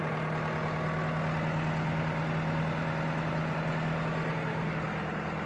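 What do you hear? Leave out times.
Engine of a John Deere farm tractor with a front loader running steadily, heard close up from the driver's seat.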